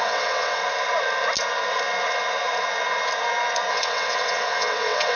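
Red-handled wire cutters snapping through barbed wire once, a single sharp snap about a second in, followed by a few faint metal clicks as the wire is handled, over a steady hiss and hum.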